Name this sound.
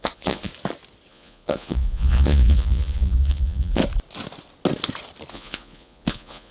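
firewood logs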